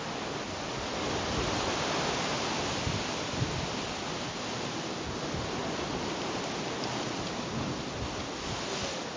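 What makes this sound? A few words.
ocean waves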